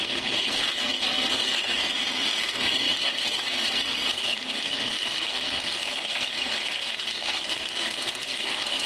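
Stick-welding arc from a 6011 electrode crackling steadily and loudly while laying an open-root pass with the whip-and-pause technique. This crackle is the sign that the arc is burning through to the back side of the joint, holding a keyhole.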